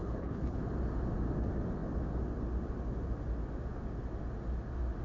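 Steady wind rumble on the microphone of a camera lying on a beach, mixed with the hiss of distant surf.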